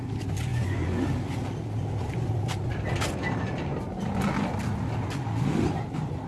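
Low, steady rumble of a motor vehicle's engine running, with slight rises in pitch, and a few sharp clicks over it.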